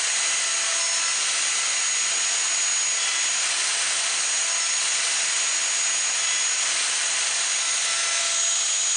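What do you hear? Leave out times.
Festool plunge router running with a steady high whine as it routes a mortise in a wooden mallet head.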